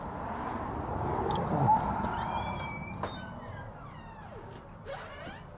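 A vehicle passing on the street, its noise swelling to a peak about one and a half seconds in and then fading. Later, several short high chirping tones follow.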